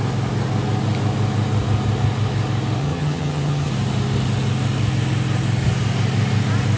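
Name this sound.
motor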